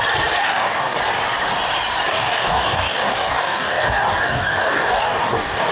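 Radio-controlled buggies racing on a dirt track: a steady mix of motor whine and tyre noise with faint rising and falling whines, swelling briefly about half a second in, and several short sharp knocks scattered through.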